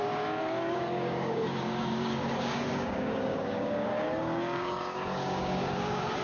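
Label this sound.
race car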